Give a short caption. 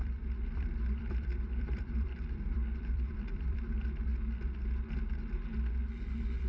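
Steady low wind rumble on the microphone of a camera mounted on a moving handbike, with rolling noise from the tyres on asphalt.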